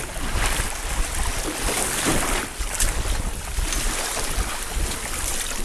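Wind buffeting the microphone in a heavy, gusting low rumble, with sea water splashing at the boat's side.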